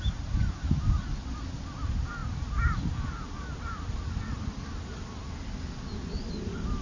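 Birds calling in a run of short rising-and-falling notes through the first few seconds, with another call or two near the end, over a steady low rumble of wind on the microphone.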